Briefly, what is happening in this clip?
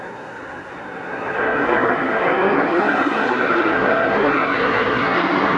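A formation of five F-15J Eagle twin-engine jet fighters flying over.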